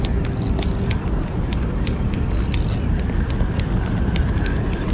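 Steady wind noise buffeting the microphone, with light, sharp ticks scattered irregularly through it.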